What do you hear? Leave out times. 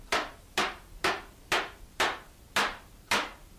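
Soft-faced mallet striking a cherry carcass, driving its dovetail joint together.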